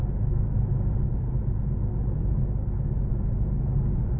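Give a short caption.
Heavy truck's diesel engine running steadily under the cab at cruising speed, a constant low drone with road noise.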